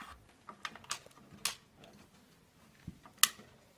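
Sharp plastic clicks and knocks of a UK three-pin mains plug being pulled from one wall socket and pushed into the next, with the cable and socket faces handled. The loudest click comes a little over three seconds in, as the plug seats.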